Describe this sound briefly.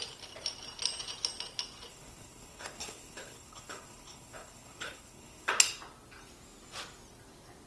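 Light metallic clicks and knocks from a knife blade and locating pin being handled and set in a milling-machine vise.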